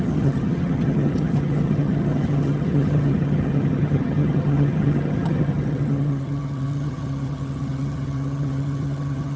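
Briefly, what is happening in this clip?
Car engine and road noise heard from inside the cabin, a steady low rumble.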